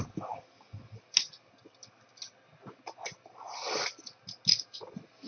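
Light scattered clicks and taps of hands handling the hard black case of a 2015 Panini Flawless Football box, with a brief rustle about four seconds in.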